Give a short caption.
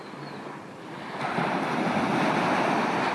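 Small surf waves breaking and washing up onto a sandy beach.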